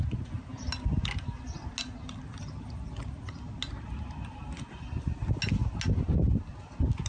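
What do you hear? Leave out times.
Metal spoon clicking and scraping against a ceramic bowl while stirring a thick paste, with many irregular sharp clicks over a low, steady rumble.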